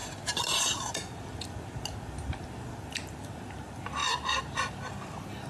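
Metal spoon clinking and scraping against the bowl while scooping up tapioca pearls: a quick run of clicks at first, then a few short scrapes later on.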